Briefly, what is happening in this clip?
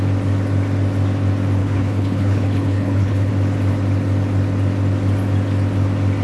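Aquarium pump humming steadily, with the bubbling of air stones in the tank.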